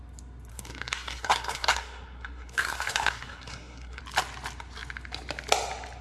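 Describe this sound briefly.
Plastic candy wrappers crinkling and rustling in irregular bursts as hands handle and sort a pile of packaged sweets and plastic toys, with sharp clicks of plastic knocking together. A steady low hum runs underneath.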